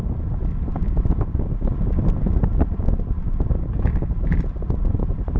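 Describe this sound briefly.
Wind rushing over the microphone of a bike-mounted camera on a road bike ridden at about 35–40 km/h. It is a steady low rumble, with frequent small knocks and rattles throughout.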